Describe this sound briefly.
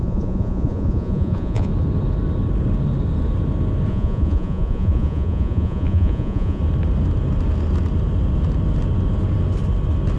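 Jet airliner's engines at takeoff thrust, heard from inside the cabin as a loud, steady, low noise through the takeoff roll and lift-off.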